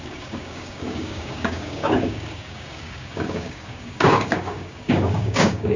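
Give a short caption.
Rice sizzling as it fries in oil in a large metal pot, the stage before water goes in for biryani.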